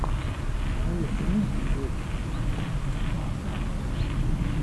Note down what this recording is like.
At the road. Two cyclist biking uphill get superseded by cars and then pass by. Niklosbierg, Fahrradfahrer und Autos, Auf der Straße. Zwei Fahrradfahrer radeln bergauf und werden von Autos überholt. Niklosbierg, cyclistes et voitures, Sur la route. Deux cyclistes grimpant la colline sont dépassés par des voitures.